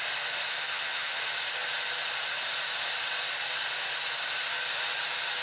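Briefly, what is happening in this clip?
Steady, loud hiss of steam escaping from ex-Canadian National 0-6-0 steam locomotive #7470 while she is being steamed up.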